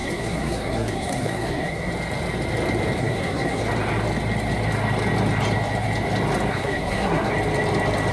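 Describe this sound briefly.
Large-scale model trains, including Aristocraft Roadrailer cars, running on garden track: electric motors whirring and wheels rolling on the rails, with a steady high whine.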